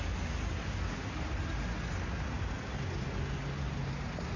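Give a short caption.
Steady low rumble of city road traffic.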